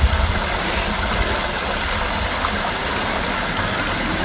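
Steady wash of running water from the water slide's channel and pools, with a low rumble underneath.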